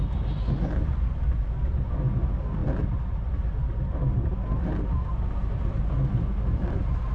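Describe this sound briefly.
Inside a moving lorry cab in a downpour: steady low engine and tyre noise on the wet motorway, with scattered taps of rain on the cab and windscreen.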